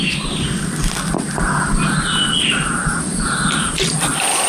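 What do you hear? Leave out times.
A few sharp clicks and knocks over a steady high insect hum.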